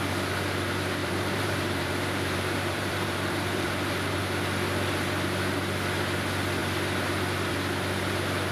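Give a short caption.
Truck-mounted borewell drilling rig running steadily while drilling, its engine-driven ELGi air compressor giving a constant low drone under an even hiss.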